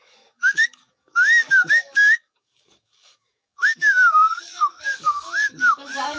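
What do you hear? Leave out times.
A person whistling in short, warbling bursts.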